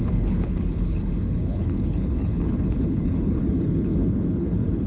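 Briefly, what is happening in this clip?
Boeing 737-800 cabin noise from a rear window seat: a loud, steady rumble of the engines and passing air.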